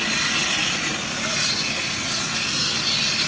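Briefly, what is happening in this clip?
Steam train running: a steady hiss and rumble of rail and steam noise, even throughout, with no distinct exhaust beats standing out.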